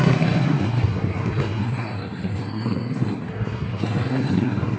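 Motorcycle engine passing close by, a steady hum that is loudest at the start and fades away over the first two seconds, leaving general street traffic noise.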